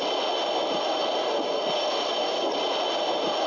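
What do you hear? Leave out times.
LGB G-scale model train running steadily along the track, its wheels rattling and scraping on the rails, with faint scattered clicks.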